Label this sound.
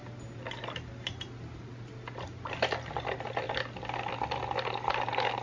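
toy washing machine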